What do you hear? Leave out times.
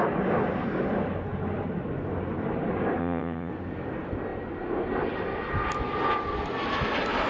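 BAC Strikemaster jets' Viper turbojets.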